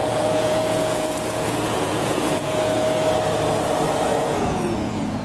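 Shark NV352 upright vacuum cleaner running at full suction while it picks up crushed tortilla chips from a tile floor: a steady rushing noise with a constant motor whine. Near the end the motor winds down with a falling whine.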